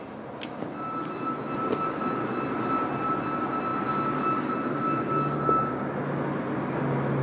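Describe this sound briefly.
Inside an Osaka Metro 10A series subway car at a station stop.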